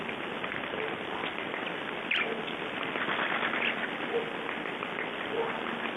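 Birds feeding on snowy ground: scattered small ticks and taps from pecking, over a steady hiss, with one short downward-sliding call about two and a half seconds in.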